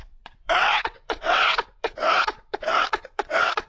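A man laughing hard in a string of breathy, gasping bursts, roughly two a second, getting going about a second in.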